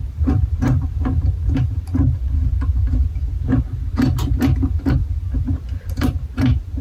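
Hand driver with a ball-head hex extension ratcheting as a screw is run into a rifle's action, giving a faint series of light clicks, about two to three a second, with a few quicker ones in the middle.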